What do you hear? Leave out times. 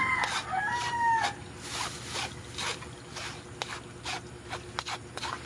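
A metal spoon scraping and pressing flour through the mesh of a plastic strainer, in many short scratchy strokes.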